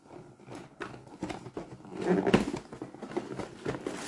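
Hand-unpacking a hair clipper box: cardboard and plastic packaging rustling, with scattered light clicks and taps and a louder stretch about halfway.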